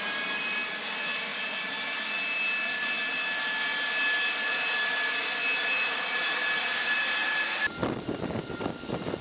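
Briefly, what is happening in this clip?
AV-8B Harrier II jet engine running: a loud roar with a steady high-pitched whine, changing abruptly a few times.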